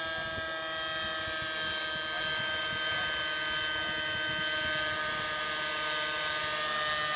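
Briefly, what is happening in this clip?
Align T-Rex 600N RC helicopter's nitro glow engine and rotor screaming at high revs during aerobatic flight.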